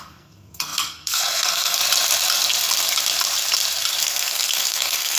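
Ginger-garlic paste dropped into hot oil in a nonstick pan and frying. A few clicks in the first second, then from about a second in a steady crackling sizzle.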